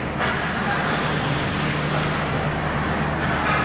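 Indoor ice rink ambience during a hockey practice: a steady low hum under an even hiss of skating and activity on the ice, the hiss growing a little about half a second in.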